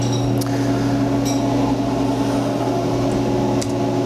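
Fadal CNC vertical machining center humming steadily while powered on and idle, with a few light clicks.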